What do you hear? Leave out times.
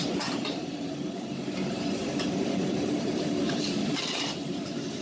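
Gas wok burner running with a steady rushing noise, while a metal ladle and spider strainer scrape and clink against the wok as vegetables are stir-fried.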